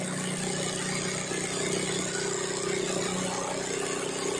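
Sewing machine running steadily, stitching free-motion embroidery as the hooped fabric is moved by hand: an even, unbroken hum.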